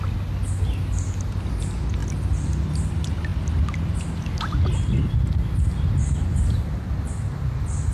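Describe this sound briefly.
A kayak being paddled on a calm river: water trickling and dripping off the paddle, under a steady low rumble on a phone microphone. Birds chirp high and often, and a couple of sharp clicks stand out.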